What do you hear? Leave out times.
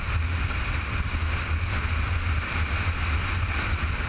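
Motorcycle cruising steadily at road speed: engine running under wind rushing over the bike-mounted camera's microphone, a constant loud low rumble.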